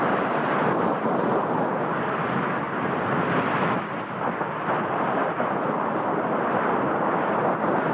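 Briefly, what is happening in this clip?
Wind rushing over a helmet-mounted camera's microphone as a mountain bike rides along a dirt trail: a loud, steady rushing noise with the tyres running on dirt.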